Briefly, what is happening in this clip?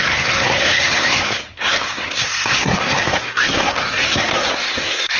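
The ZIGO TECH 1:16 RC climbing car's small electric motor and gearbox whining as it crawls up rock, the pitch rising and falling with the throttle.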